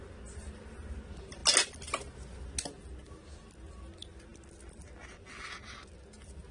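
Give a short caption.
Scattered sharp clicks and light taps of metal tweezers and smartphone parts being handled.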